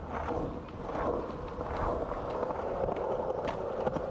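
Skateboard wheels rolling steadily over smooth concrete, a continuous rumbling hum, with a couple of sharp clicks near the end.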